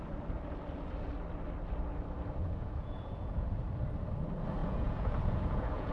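Motorcycle engine running steadily while riding, with road and wind rush, a little louder in the second half.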